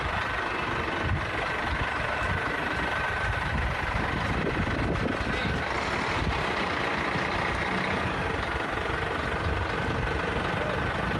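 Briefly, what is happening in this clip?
Heavy tow truck's diesel engine running steadily as it moves through the junction.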